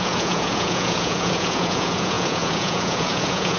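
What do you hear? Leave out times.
Steady rain falling on a surface, an even pattering hiss that never lets up, with a faint steady low tone underneath.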